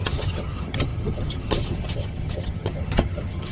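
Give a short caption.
Trading cards being handled by hand: faint clicks and soft slides of card stock as a stack is thumbed through.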